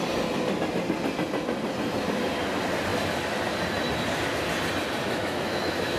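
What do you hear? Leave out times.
Freight train rolling past at close range: steel wheels clattering over the rail joints under a mixed string of lumber-loaded centerbeam flatcars, boxcars and tank cars, with faint high squeals coming and going.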